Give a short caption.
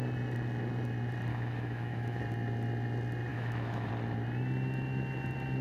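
Radio-controlled T-28 model airplane's engine and propeller heard from on board, the pitch changing in steps with the throttle.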